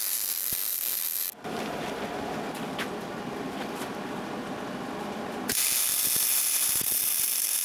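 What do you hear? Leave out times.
MIG welder arc crackling and sizzling in several separate runs as the sleeved steel halves of the tube drop axle are butt-welded together. Between the first short run and the later ones comes a long stretch of irregular scraping and knocks from hand work on the axle joint.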